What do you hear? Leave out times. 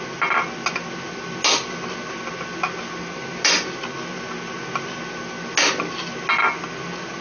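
Sledgehammer blows on a curved hot-cut chisel held against red-hot steel on an anvil, hot-cutting a curved outline.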